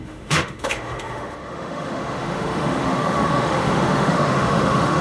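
Benchtop centrifuge: the lid is shut with a sharp clack and a second smaller click, then the motor spins the loaded rotor up, a steady whirring hum with a faint whine that grows louder for a couple of seconds and then holds.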